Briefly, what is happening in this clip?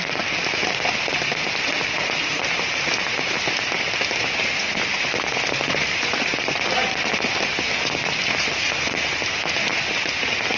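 Steady rain falling, with many sharp drops tapping at irregular moments.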